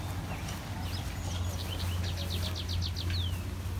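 A bird singing: a few scattered chirps, then a quick run of about ten short notes in about a second, ending in one falling note. Under it runs a steady low hum.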